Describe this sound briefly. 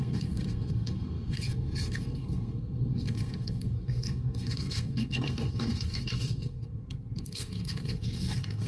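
Diecast and plastic toy trucks clicking and clattering against each other and against a plastic tub as they are picked out and handled, in irregular sharp knocks. A steady low hum runs underneath.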